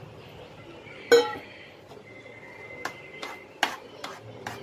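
A steel vessel clanks once against the pan about a second in, with a short ring. Then a metal spoon stirring the thick bhaji knocks against the sides of the pan several times, about twice a second.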